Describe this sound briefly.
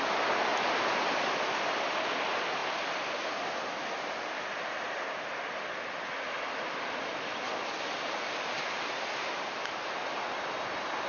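Surf washing onto the beach in slow swells, with wind buffeting the microphone.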